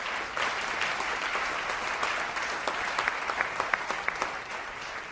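Audience applauding: dense, steady clapping from a seated crowd that fades out near the end.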